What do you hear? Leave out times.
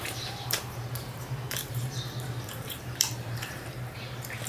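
A person chewing a mouthful of egg-fried bread close to the microphone: irregular wet mouth clicks and smacks. A steady low hum runs underneath.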